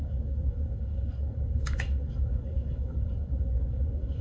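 Small clicks and taps from handling a cordless hot glue gun and a small resin molding as it is glued and pressed into place, with one sharp double click about two seconds in. A steady low hum runs underneath.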